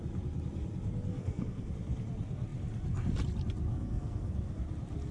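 Small 7 hp Golden Horse outboard-style marine engine running steadily at low speed, a continuous low rumble. A brief splash of water sounds a little over three seconds in.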